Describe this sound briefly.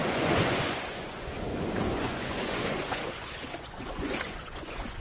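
Small waves washing in and out over shallow water and sand at the shoreline.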